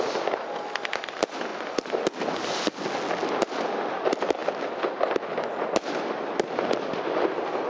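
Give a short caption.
Many fireworks going off at once: a dense, continuous crackle of bangs and pops, with a few short hisses of rockets now and then.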